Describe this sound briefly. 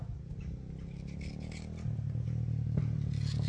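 Repeated scraping and short clicks of a knife working through a mango, over a low engine drone that grows steadily louder and rises in pitch.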